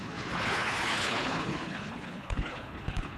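Military aircraft passing overhead with a rushing roar that swells and then fades. From about two-thirds of the way in comes a run of sharp cracks and pops as the aircraft fires a stream of decoy flares.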